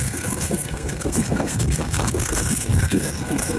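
Indian Railways passenger train running, heard from inside the coach by the window: a steady rumble from the wheels and running gear, with a rushing noise above it.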